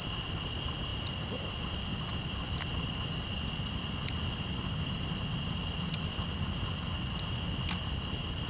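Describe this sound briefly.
Steady, high-pitched chorus of night insects in two unbroken pitches, with a few sharp crackles and pops from a wood campfire.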